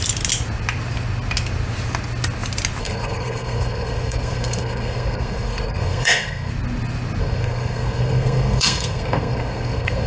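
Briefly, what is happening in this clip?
Small metal carburetor parts being handled and taken apart on a workbench.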